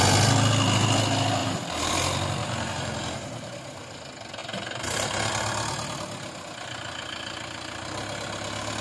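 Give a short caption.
Mahindra Yuvo tractor's diesel engine running while the tractor works a rear land leveler blade through loose soil. The engine note rises and falls several times as the tractor pushes and backs over the dirt piles.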